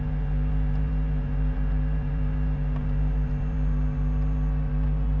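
Steady electrical mains hum with several overtones, picked up by the recording. A faint thin high whine comes in for about a second and a half midway.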